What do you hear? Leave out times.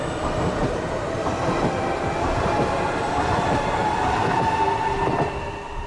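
Two coupled SL X60B (Alstom Coradia Nordic) electric commuter trains pulling away, their traction motors' whine rising steadily in pitch as they gather speed, with wheels clicking over the rails.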